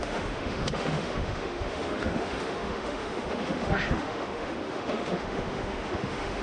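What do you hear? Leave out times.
River rapids rushing and splashing around an inflatable paddleboard, with wind rumbling on the microphone.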